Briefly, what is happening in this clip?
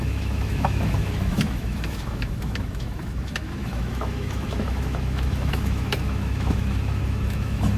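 Cab of a Toyota 4Runner crawling along a rough dirt trail.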